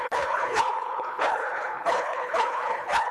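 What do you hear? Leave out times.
Dogs barking and yipping over one another almost without a break.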